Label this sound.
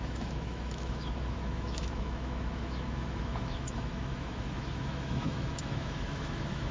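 car engine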